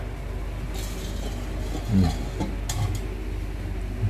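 Light splashing of water and a few sharp clicks in a stainless-steel bowl of live bait worms, with a soft hiss about a second in and the clicks near the end.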